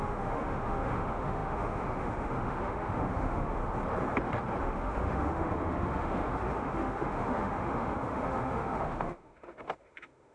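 Steady car cabin noise: engine and tyre rumble on a snowy road, heard through a dashcam. It cuts off abruptly near the end, leaving near silence with a few faint clicks.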